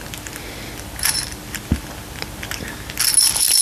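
Links of a thick gold-tone chain necklace clinking and jangling as it is fastened and adjusted at the neck: a few faint clicks, a short jangle just over a second in, and a louder jangle near the end.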